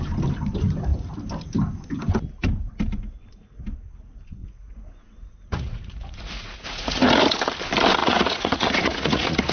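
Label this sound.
ice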